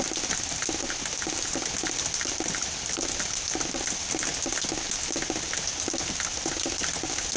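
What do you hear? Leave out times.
Heavy rain hitting a hard surface, a dense patter of sharp drop impacts.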